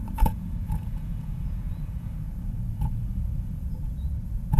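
A blue tit moving about inside a wooden nest box: a few sharp knocks and taps on the wood, one about half a second in and the loudest near the end, over a low steady rumble.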